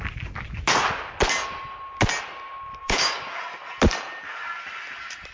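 Five pistol shots, a little under a second apart, each sharp and loud with a short echo. A steady ringing tone lingers between the second and fourth shots.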